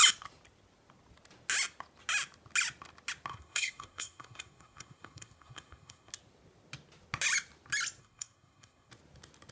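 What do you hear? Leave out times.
A precision screwdriver turning out a tight, tiny screw from the burr housing of a Comandante hand coffee grinder, squeaking sharply with each twist.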